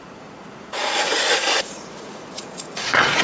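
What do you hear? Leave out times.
Food-preparation sounds in quick succession: utensils clinking and scraping against glass and metal dishes.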